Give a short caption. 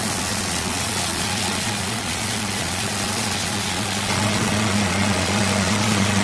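Large floor-standing bandsaw running with a steady low motor hum while its blade cuts through a log block.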